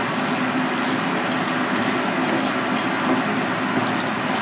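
Wooden spatula stirring a wet minced fish mixture in a stainless steel bowl: soft squelching with a few faint scrapes against the metal. A steady background hum runs underneath.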